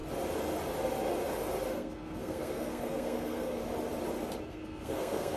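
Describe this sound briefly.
Flatbed UV printer printing on ceramic tile: the print carriage runs along its gantry with a steady whirring, rubbing hiss.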